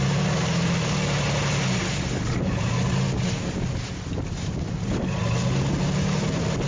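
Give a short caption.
Pickup truck engine revving up and falling back again and again, while its rear tyres spin and slip on packed snow, trying to climb a slick hill.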